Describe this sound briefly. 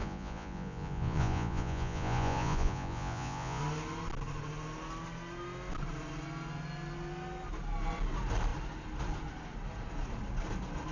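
Subaru Impreza S14 WRC rally car's turbocharged flat-four engine, heard from inside the car at stage pace. It climbs in pitch again and again through the gears and drops back at each shift or lift, over loud road and drivetrain noise.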